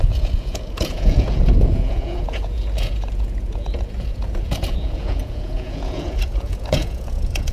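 BMX bike riding around a concrete skatepark bowl: the tyres roll on the concrete with a steady low rumble, broken by several sharp knocks of the bike hitting the concrete and coping.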